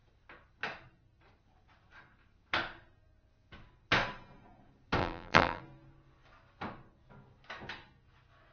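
Hinged stove-top cover on an RV gas range being fitted and laid down, giving a string of sharp clacks and knocks. The loudest come in a cluster between about three and a half and five and a half seconds in.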